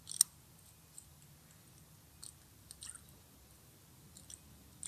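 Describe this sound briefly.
Common raven pecking at thin ice in a puddle with its beak, making sharp crunching cracks in irregular bunches.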